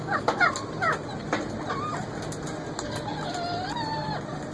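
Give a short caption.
Indian ringneck parakeets calling: short gliding chirps and whistles.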